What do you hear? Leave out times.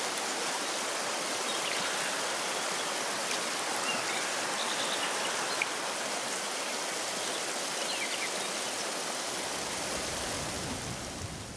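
River water flowing, a steady rush of moving water.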